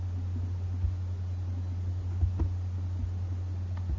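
Steady low hum from the recording setup, with a few faint mouse clicks.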